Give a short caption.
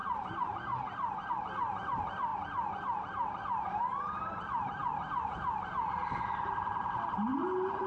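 Emergency vehicle siren sounding loudly. It starts as a steady tone.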